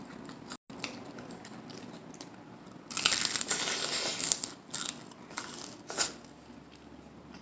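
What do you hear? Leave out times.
Close-up biting and chewing of a crisp hard corn taco shell: scattered sharp crackles.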